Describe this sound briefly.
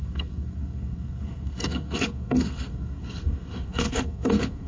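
Hot stapler plastic-repair tool working a staple into a plastic truck splash guard: irregular sharp clicks and taps over a steady low hum.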